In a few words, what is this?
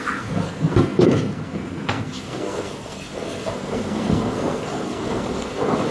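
wok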